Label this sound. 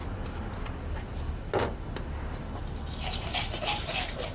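toothbrush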